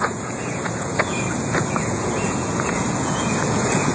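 Steady high-pitched chirring of crickets, with a few light clicks in the first two seconds.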